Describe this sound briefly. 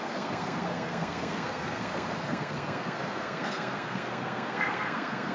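A motorcade of large SUVs and police vans driving past on a multi-lane road.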